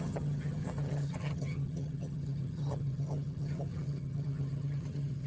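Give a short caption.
First-generation Toyota Sequoia's V8 engine running at low crawling revs as the SUV works over rocks, its note stepping up and down with the throttle. Scattered knocks and crunches of tyres rolling over loose stone run throughout.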